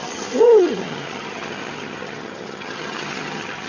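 A short hooting "whoo" from a person's voice about half a second in, rising then falling in pitch, over steady background noise.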